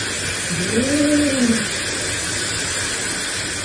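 Water running from a kitchen faucet with a steady hiss, and a cat being bathed in the sink giving one long low yowl about a second in, rising then falling in pitch.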